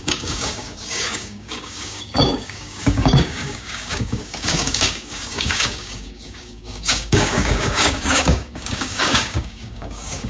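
Rustling and rubbing of paper and cardboard as a card and a cardboard shipping box are handled, with a few sharper knocks, the loudest about three seconds in.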